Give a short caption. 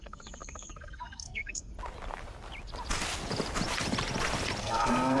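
Woodland birdsong: many short, high chirps and a fast trill, over a faint steady high tone.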